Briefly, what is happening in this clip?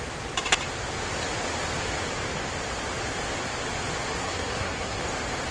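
A steady, even hiss throughout, with short metallic clinks of hand tools and gearbox parts being handled on an outboard motor's lower unit.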